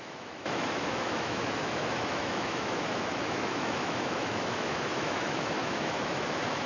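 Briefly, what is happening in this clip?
Steady rushing noise of a river running high in flood through churning rapids.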